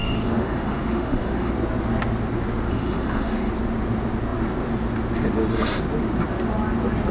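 Steady low hum of a halted electric train's onboard equipment, heard from inside the front car, with a brief hiss right at the start and another about six seconds in.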